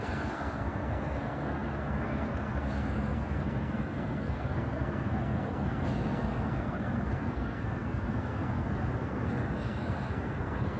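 Steady low rumble of outdoor background noise, with a faint hum and no bird calls standing out.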